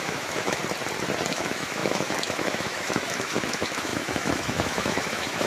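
Rain falling on standing floodwater: a steady, dense patter of drops on the water surface.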